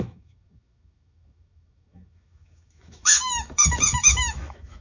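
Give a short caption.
Squeaky ball toy squeaking as a dog chews it.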